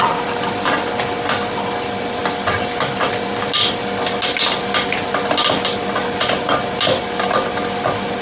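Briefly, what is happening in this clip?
Irregular small metallic clicks and clinks of brake pads and caliper parts being handled and fitted on a Porsche Macan GTS rear disc brake. A faint steady hum runs underneath.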